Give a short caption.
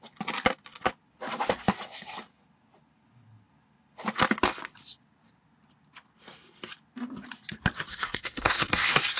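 Cardboard box and plastic parts bags of a small LEGO set being opened by hand: short bouts of rustling and tearing with quiet gaps between.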